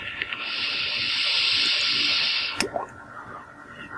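A few small clicks, then a faint steady hiss lasting about two seconds as someone takes a puff on an Innokin iClear 30 clearomizer fitted to an iTaste VTR e-cigarette mod, ending in a sharp click.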